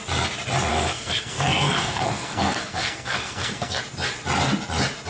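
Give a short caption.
American Bully puppy growling in short, irregular bursts while pulling on a tug toy.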